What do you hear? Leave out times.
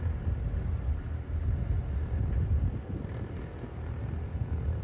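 Light aircraft's piston engine and propeller running at idle close by: a steady low rumble with a faint hum, its level swelling and easing.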